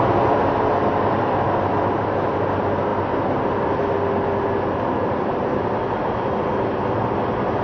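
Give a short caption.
Steady engine and road noise inside a truck cab at highway speed, with tyres hissing on wet pavement.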